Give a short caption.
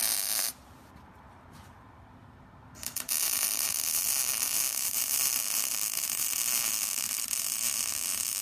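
Arc welding steel roll-cage tubing.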